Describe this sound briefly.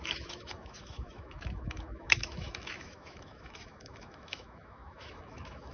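Kitchen knife clicking and cutting against a wooden cutting board, with the dry, crackly rustle of onion skin being peeled by hand. A few sharp knife clicks stand out over the quiet rustling.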